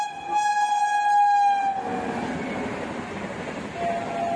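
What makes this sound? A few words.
train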